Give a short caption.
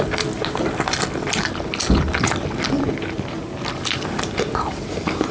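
Close-miked mukbang eating: two people biting and chewing fried chicken lollipops and curry with rice, a dense, irregular run of small wet mouth clicks and bites.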